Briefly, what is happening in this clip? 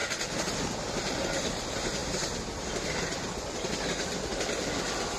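Metra commuter train passing close by, cars rolling with wheels clicking over the rail joints.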